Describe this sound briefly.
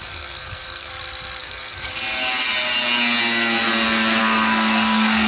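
Angle grinder cutting into the steel lid of a drum.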